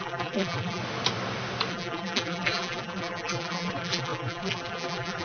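Small sharp clicks and cracks at irregular intervals, about one or two a second, as a balut's eggshell is peeled by hand, over a faint steady low hum.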